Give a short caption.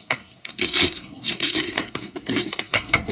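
Wooden spatula pressing chunks of cabbage, beetroot and carrot down into a glass jar of brine.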